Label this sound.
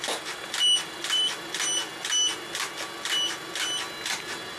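camera shutter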